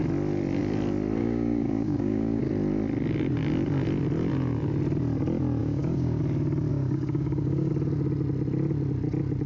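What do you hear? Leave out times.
Small single-cylinder trail motorcycle engine running under load, its revs rising and falling continually.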